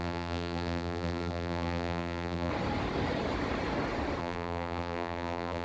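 Steady rumble of city road traffic, even throughout with no distinct events.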